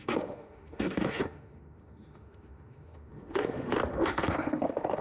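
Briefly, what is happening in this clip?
Skateboard clattering on concrete steps.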